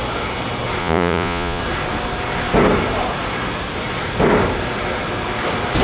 Aly., Ln., Zhongzheng Rd., Xinzhuang Dist. - Sound from Factory
Sound from Factory
Zoom H4n +Rode NT4
New Taipei City, Taiwan, 9 January 2012